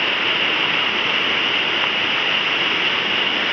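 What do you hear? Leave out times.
High, brown river water pouring over a weir in spate and churning in the stopper below: a steady, loud rush of water.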